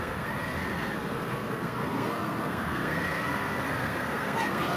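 Howling tornado wind: a steady roaring rush with a whistling tone that slowly dips and rises again.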